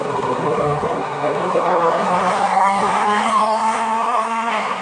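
Ferrari 458 Speciale's naturally aspirated V8 accelerating hard, its pitch climbing steadily through one gear for about four seconds, then dropping sharply at an upshift near the end.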